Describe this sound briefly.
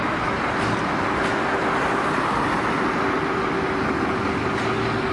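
Large diesel fire-truck engines running with a steady heavy rumble.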